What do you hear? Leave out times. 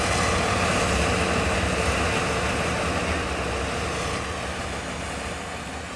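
A rail work train of flatcars carrying a track-laying crane car rolling past.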